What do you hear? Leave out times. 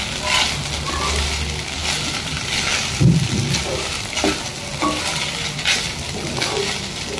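Cooked rice sizzling in hot ghee with whole spices in a non-stick kadai, stirred and tossed with a wooden spatula that scrapes and taps against the pan.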